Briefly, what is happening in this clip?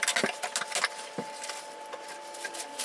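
Sped-up unboxing noises: a quick run of clatters, clinks and rustles as cardboard, plastic wrapping and loose metal parts of a benchtop band saw are handled, with a few sharp knocks standing out, over a faint steady hum.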